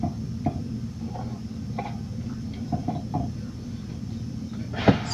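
Light, scattered clicks and taps as oiled vegetables are handled in a metal bundt pan, over a steady low hum. About five seconds in there is a single knock, then a faucet starts running.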